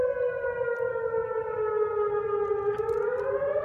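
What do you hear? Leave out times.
Tsunami warning siren sounding a test: a loud, steady wail whose pitch slowly sinks.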